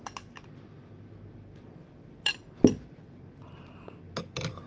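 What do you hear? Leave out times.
Metal spoon and fork clinking and scraping against glass bowls as sambal is spooned into a large bowl of noodles and the noodles are mixed.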